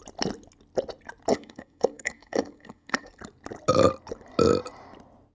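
Siamese kitten drinking water from a glass mug: short wet gulping sounds about twice a second, then two louder burps about three and a half and four and a half seconds in, after which the sound cuts off.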